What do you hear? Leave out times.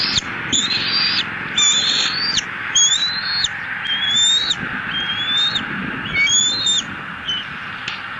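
Bald eagle calling.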